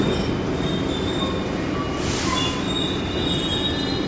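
R62 subway train starting to pull out of the station: a steady rumble with thin, high wheel squeal that grows in the second half, and a short hiss about halfway through.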